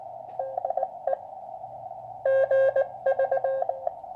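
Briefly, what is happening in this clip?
QCX transceiver receiving a Morse code (CW) signal: a keyed tone beeping out dots and dashes over a steady band of receiver hiss.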